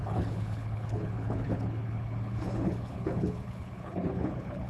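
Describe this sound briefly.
Heavy diesel engine of earthmoving machinery running steadily.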